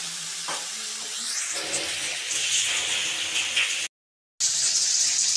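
Boiled cauliflower florets frying in hot oil in a kadai, a steady sizzling hiss that grows louder about halfway through. The sound cuts out for about half a second roughly four seconds in.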